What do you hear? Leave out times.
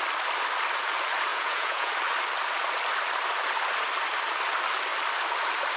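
Small stream running over rocks in a little cascade: a steady, even splashing of water.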